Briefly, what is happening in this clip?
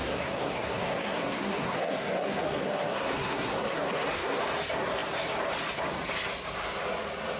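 Pressure-washer lance blasting a high-pressure water jet against a vehicle's underbody: a loud, steady hiss of spray on metal.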